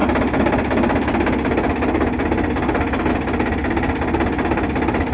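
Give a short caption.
Tractor diesel engine idling steadily.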